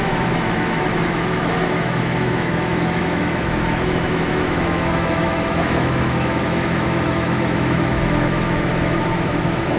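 Skyjet 512 large-format flex banner printer with Konica print heads running while it prints: a steady mechanical hum of its motors and cooling fans.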